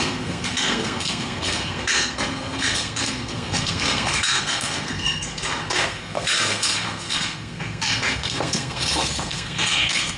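Irregular clinks and knocks of tractor engine parts and tools being handled in a workshop, a dozen or so sharp strikes scattered through.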